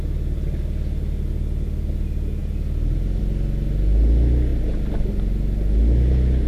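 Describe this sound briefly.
Nissan Xterra's engine running at low revs as it crawls over rocks on a muddy trail.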